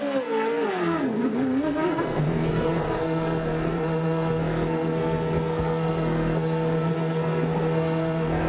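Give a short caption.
Onboard sound of a Formula Renault 3.5 single-seater's race engine running at a steady pitch.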